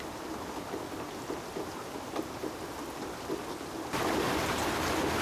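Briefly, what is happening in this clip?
A steady patter of water, like rain.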